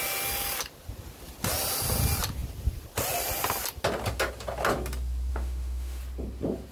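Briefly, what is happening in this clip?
Cordless drill-driver whirring in four short runs, backing screws out of an LCD TV's plastic rear cover.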